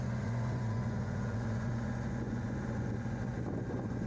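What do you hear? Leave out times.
Yanmar three-cylinder diesel engine of a 2008 John Deere 1445 Series II mower running steadily at a constant speed.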